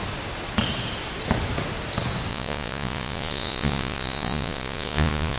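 Basketball bouncing on the court, a handful of irregularly spaced thuds, with short high-pitched sneaker squeaks from players moving on the floor.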